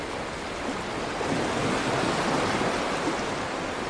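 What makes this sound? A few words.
ocean waves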